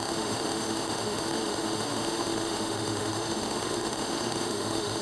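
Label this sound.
nitro RC engine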